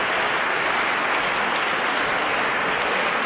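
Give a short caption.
Audience applauding steadily in a hall.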